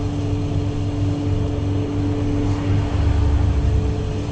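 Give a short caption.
Steady mechanical hum of bakery machinery, likely the large bread oven's burner and conveyor, with a low drone and a steady mid-pitched tone.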